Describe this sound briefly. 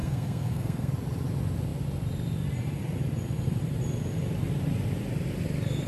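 Steady low rumble of outdoor background noise.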